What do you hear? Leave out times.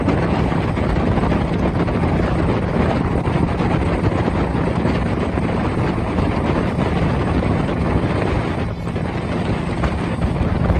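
Jet boat running at speed up a river: steady engine and jet-drive noise mixed with rushing water.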